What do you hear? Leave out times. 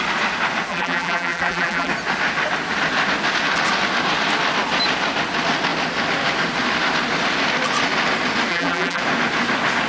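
National Railways of Zimbabwe Garratt steam locomotive working hard as it approaches, its exhaust beating out rapid, even chuffs with a hiss of steam.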